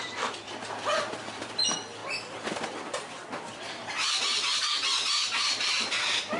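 Long-billed corella flapping its wings while perched on a hand: softer scattered flutters, then a run of rapid wingbeats lasting about two seconds from the middle.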